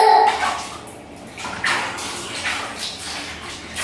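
Water splashed by hand in small plastic tubs: a run of irregular splashes and sloshes. A child's short laugh comes at the very start.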